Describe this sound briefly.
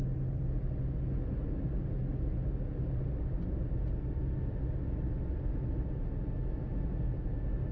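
Car driving along a road: steady engine and road rumble heard from inside the car.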